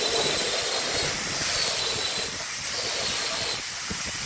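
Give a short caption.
A quick series of sharp metallic clicks and knocks as steel C-clamps are handled and screwed onto thin bent wood strips.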